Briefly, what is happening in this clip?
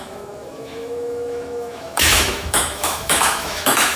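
Table tennis ball clicking back and forth between paddles and table in a rally.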